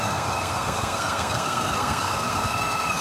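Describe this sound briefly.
BetaFPV Aquila16 FPV quadcopter in flight, its small brushless motors and propellers giving a steady high whine over a loud rushing hiss. The whine shifts a little in pitch as the throttle changes.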